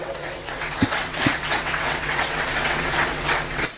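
Audience applauding, a dense patter of many hands clapping that stops shortly before the end.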